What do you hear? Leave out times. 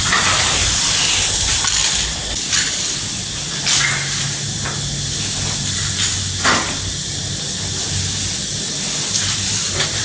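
Aerosol spray paint cans hissing as letters are sprayed onto a wall, with a few sharp knocks and clicks along the way.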